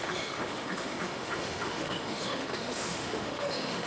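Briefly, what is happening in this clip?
A narrow-gauge steam train's wooden carriages rolling slowly past, the wheels clicking steadily over the rail joints, with a steady hiss of steam. The sound grows louder as the train draws near.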